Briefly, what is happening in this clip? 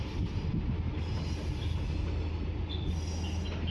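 Cars of an ЭП2Д electric multiple unit rolling slowly past on the rails while towed unpowered, rumbling steadily with clicks over the rail joints. The wheels squeal in short high bursts several times.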